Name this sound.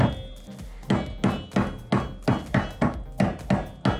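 mallet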